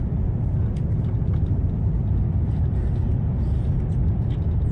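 Steady low rumble of a high-speed train running, heard from inside the passenger carriage.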